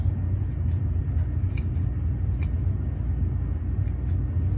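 Straight grooming shears snipping through a Brittany's long, fluffy ear hair: a few short, sharp snips at irregular intervals, two of them close together near the end.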